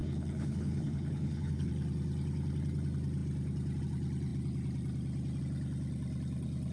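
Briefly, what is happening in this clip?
Jeep Grand Cherokee SRT's HEMI V8 just after starting, running with its catalytic converters deleted.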